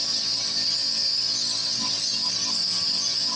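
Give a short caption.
Pressure washer's high-pressure water jet blasting stone pavers: a steady, loud hiss, with a faint steady machine hum beneath it.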